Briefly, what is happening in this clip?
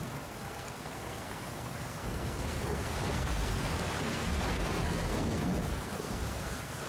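Steady heavy rain with thunder.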